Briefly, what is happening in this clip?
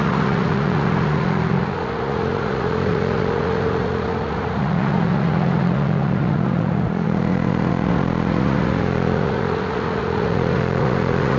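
Yamaha Lagenda 115fi's single-cylinder four-stroke engine running under way, its pitch stepping up and down several times with brief dips as the rider changes gear and throttle, over steady wind and road noise.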